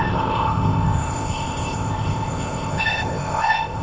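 Motor vehicle engine running with a rapid low pulse, heard from the moving vehicle. Two short horn honks come about three seconds in and near the end, the second louder.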